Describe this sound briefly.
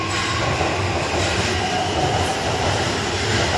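Subway train running steadily through an underground station on the far track, with a continuous rumble of wheels on rails and motor noise.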